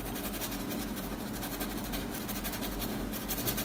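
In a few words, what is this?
paintbrush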